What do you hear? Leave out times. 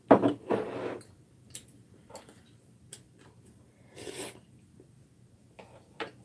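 Mealtime tableware sounds.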